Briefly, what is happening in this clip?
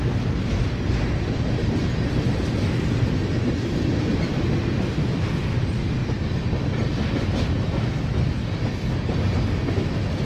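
Empty BNSF covered hopper grain cars rolling past, a steady rumble and clatter of steel wheels on the rail.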